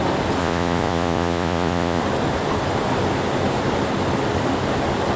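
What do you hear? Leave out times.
Creek whitewater pouring over a low rock ledge in a small cascade: a steady, unchanging rush of water, fullest in the low and middle range.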